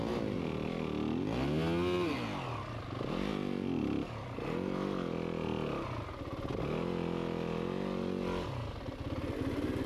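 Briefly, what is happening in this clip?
Yamaha WR-F enduro bike's single-cylinder four-stroke engine revving up and down over rough terrain.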